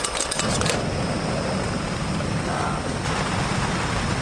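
Water poured from a plastic bottle into a small camping kettle, with clinks, in the first second. Then a canister gas stove burner runs with a steady rushing noise under the kettle.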